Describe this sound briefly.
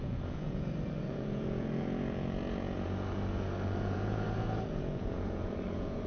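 Sport motorcycle engine running under way, recorded from the bike itself.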